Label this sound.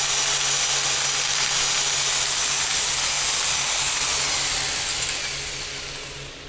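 power drill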